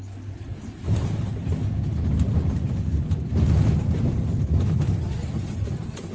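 Low engine and road rumble heard from inside a moving vehicle. It swells about half a second in and fades toward the end.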